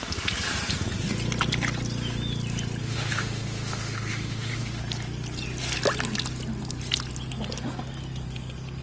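Water poured into a hot wok of browned whole chickens, trickling and splashing with crackles as it hits the hot pan. A steady low hum comes in about a second in.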